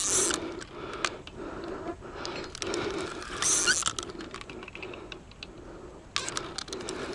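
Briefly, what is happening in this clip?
Fishing reel being worked in uneven spells, its gears and clicking mechanism rattling, with several short, louder hissing bursts. A hooked wild carp has taken the line into a snag on the riverbed.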